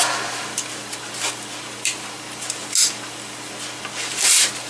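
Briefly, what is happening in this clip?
Packing tape on a cardboard shipping box being picked at and cut open by hand: scattered short scratches and scrapes on the cardboard.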